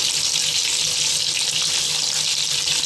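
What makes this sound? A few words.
frying food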